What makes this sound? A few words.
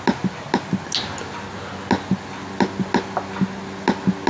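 computer mouse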